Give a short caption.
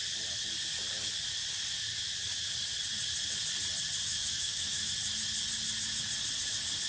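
Steady chorus of insects: a continuous high, even buzz that never breaks, over a low steady rumble.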